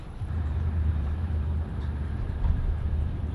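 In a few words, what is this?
jet ski engine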